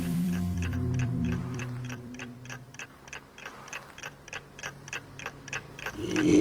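Clock ticking faintly and steadily, about three ticks a second. A low hum fades out in the first two seconds.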